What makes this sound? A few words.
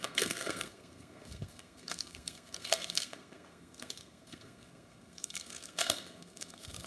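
card pack wrapper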